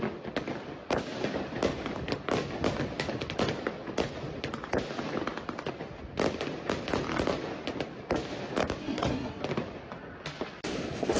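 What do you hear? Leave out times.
Many fireworks going off at once: a dense, unbroken run of overlapping cracks and bangs with no pause.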